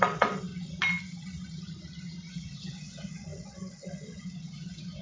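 Wooden spatula knocking against a nonstick frying pan, four quick knocks and then a sharper one with a brief ring about half a second in, as it is set down. After that a steady hiss of cucumber stir-frying in the pan over a low steady hum.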